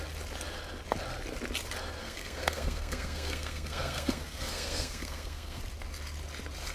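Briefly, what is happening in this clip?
Commencal Meta V4.2 mountain bike rolling over a trail carpeted with dry fallen leaves: a continuous crunching, crinkling rustle from the tyres with scattered knocks and rattles from the bike over bumps, over a low rumble.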